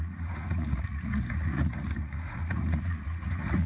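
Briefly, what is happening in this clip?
Onboard sound of a racing double scull under way.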